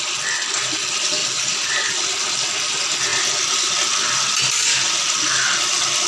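Egg curry simmering in a pan on a gas stove, a steady bubbling hiss, while a steel ladle stirs through it; a brief loud scrape of the ladle against the pan about four and a half seconds in.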